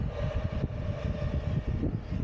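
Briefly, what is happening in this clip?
Wind buffeting an action camera's microphone, a heavy uneven rumble.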